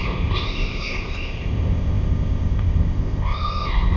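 Peregrine falcon chicks begging while being fed: short, wavering whining calls in two pairs, one pair at the start and another near the end, over a faint steady low hum.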